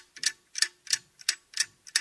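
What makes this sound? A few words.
clock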